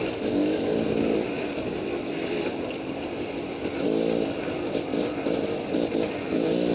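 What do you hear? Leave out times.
Two-stroke dirt bike engine heard close up from the bike, revving up and falling back again and again as the throttle is opened and closed along a twisting trail.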